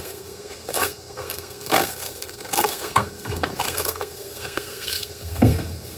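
Plastic wrap being pulled from its box and handled, with short rustles and light knocks on the counter and one louder thump about five seconds in.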